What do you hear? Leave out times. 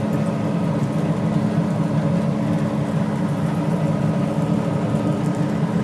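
Chicken patty sizzling in oil in a frying pan over a steady electrical hum.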